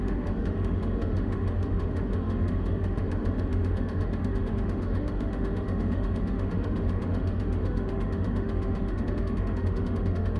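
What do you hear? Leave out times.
Liebherr LTM 1250-5.1 mobile crane's diesel engine running steadily, heard inside the operator's cab as a constant deep hum.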